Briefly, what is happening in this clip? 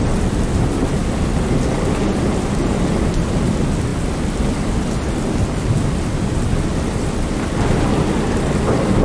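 Steady rain falling.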